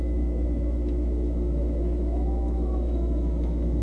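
Steady low hum with a faint steady high tone and no distinct events.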